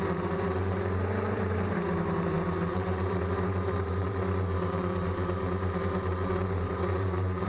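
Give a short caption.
DJI Phantom quadcopter's electric motors and propellers droning steadily.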